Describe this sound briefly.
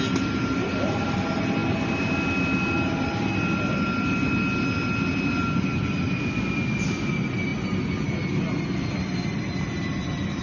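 Oscillating-knife CNC cloth-cutting machine running.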